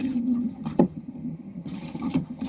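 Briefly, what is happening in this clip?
Cardboard egg flats and wood-shaving bedding being handled: scraping and rustling with scattered knocks and clicks.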